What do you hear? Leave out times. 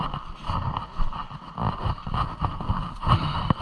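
Steady rush of water below a river dam, with irregular close knocks and rustles of fishing gear and a tackle bag being handled.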